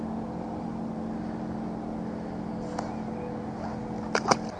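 Steady hum of a motorboat engine, cutting off abruptly near the end. A couple of short splashes and knocks about four seconds in, as a released smallmouth bass drops back into the water.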